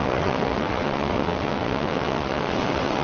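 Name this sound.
ocean waves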